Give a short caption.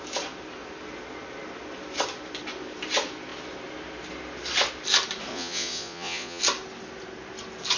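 Chef's knife cutting through spring onion stalks onto a wooden cutting board.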